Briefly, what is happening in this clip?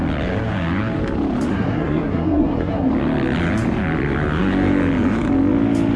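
Several off-road motorcycle engines running at once, their pitch rising and falling as the throttles are worked.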